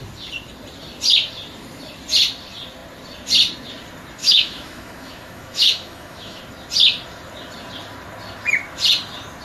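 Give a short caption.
Duckling peeping.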